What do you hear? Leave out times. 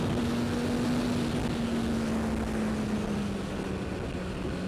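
BMW HP4's inline-four engine, heard from the rider's position through heavy wind noise.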